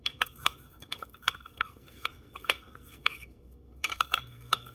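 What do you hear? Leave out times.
Wooden pestle crushing red peppercorns in a small hand-held mortar: a run of sharp, irregular clicks and cracks.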